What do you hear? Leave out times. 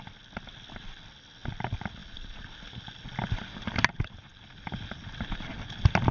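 Mountain bike ridden at speed down a rough gravel and stone trail: a constant irregular clatter of knocks and rattles as the tyres and frame hit stones, over the crunch of tyres on loose gravel.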